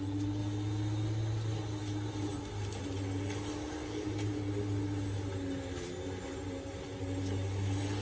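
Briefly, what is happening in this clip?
Electric lawn mower running, a steady motor hum whose pitch sags briefly a couple of times.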